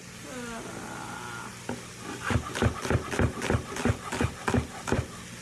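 Chef's knife chopping an onion on a wooden cutting board: quick, even knocks of the blade on the board, about three or four a second, starting about two and a half seconds in.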